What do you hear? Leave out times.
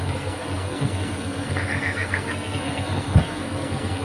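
Steady low background hum, with a few sharp clicks and some brief, faint high chirps.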